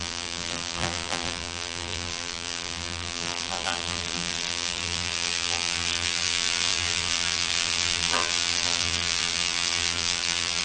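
Marinated beef steaks searing on high heat in a frying pan, in the oil of their Caesar-dressing marinade: a steady frying sizzle with a few small pops, growing louder about halfway through.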